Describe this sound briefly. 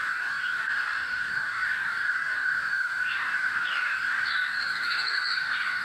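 Outdoor ambience with a continuous high-pitched drone and scattered short bird chirps and calls throughout.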